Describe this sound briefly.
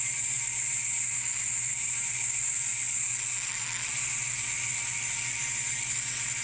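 Foredom flexible-shaft rotary tool running steadily at high speed with a constant high whine.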